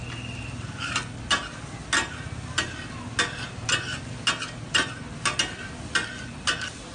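Steel spatula blades chopping and scraping a kata kat offal mix on a large flat tawa griddle: the sharp metal-on-metal clacks of taka tak, about two a second, starting about a second in and stopping near the end. Under them the food sizzles steadily on the hot griddle.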